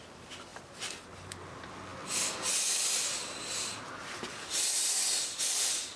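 Compressed-air blow gun hissing in four short blasts into the breather fitting of a Land Rover Discovery 3 front differential, blowing the fitting through to check it is clear; the fitting passes air freely.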